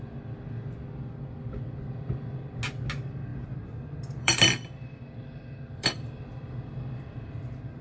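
Chopsticks clicking against a ceramic bowl while scooping vegetable filling onto a spring-roll wrapper, a few sharp clicks with one louder clatter about halfway through. A steady low hum lies underneath.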